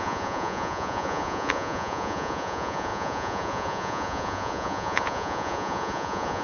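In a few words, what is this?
ambient noise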